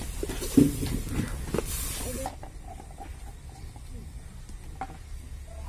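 Food sizzling and hissing in a hot wok over a wood fire, with light clicks and scrapes of the ladle; the hiss cuts off suddenly about two seconds in, leaving a faint background with a few small taps.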